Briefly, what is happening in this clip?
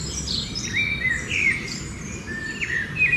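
Birds singing.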